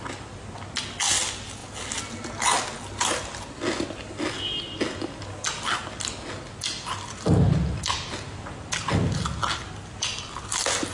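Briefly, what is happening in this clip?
Close-up eating sounds of a person chewing and biting fried crucian carp.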